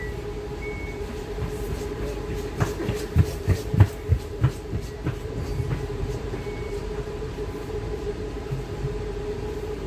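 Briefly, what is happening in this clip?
ES2G Lastochka electric train running, heard from inside the carriage: a steady electric whine with several overtones holds.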